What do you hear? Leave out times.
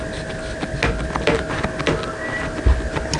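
Hand-handled PVC pipe fittings of a homemade air cannon.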